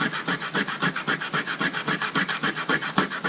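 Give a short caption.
Fast back-and-forth rubbing on the brass end tip of an old boxwood-and-brass folding rule, cleaning it by hand.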